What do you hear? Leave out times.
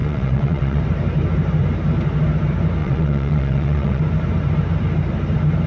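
Diesel engine of a Volvo crawler excavator running steadily as the machine creeps slowly up the loading ramps onto a lowbed trailer.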